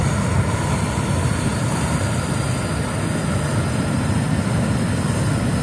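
Steady low rushing of a fast river flowing below a dam's outflow.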